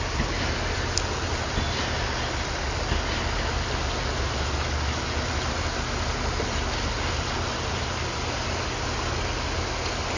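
Steady rushing of a shallow river riffle, an even noise with a heavy low rumble under it.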